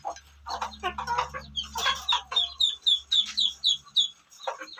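Caged laying hens clucking and pecking feed from a clay bowl, with scattered sharp pecking clicks. About halfway through comes a quick run of about seven short high chirps.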